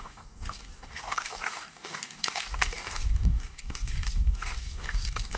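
Water sloshing and trickling, with scattered crackles throughout and a low rumble from about two and a half seconds in to five and a half.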